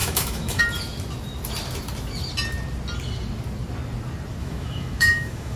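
Plastic wrapper of a mini KitKat crinkling in the fingers as it is opened, in scattered crackles with a sharper one about four and a half seconds in.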